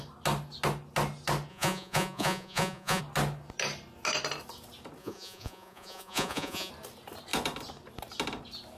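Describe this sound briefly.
Hammer blows on a scooter's front fork (shock) parts during disassembly. Three blows.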